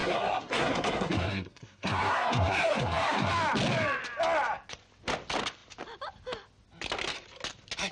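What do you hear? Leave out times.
A run of thuds and knocks with groaning, voice-like sounds between them.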